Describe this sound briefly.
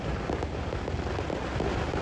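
Fireworks going off in a dense, continuous barrage: rapid sharp bangs and crackling.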